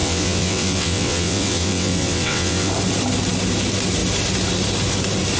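Diced beetroot and onions sizzling in a hot frying pan while a silicone spatula stirs and turns them, with a few faint taps of the spatula against the pan.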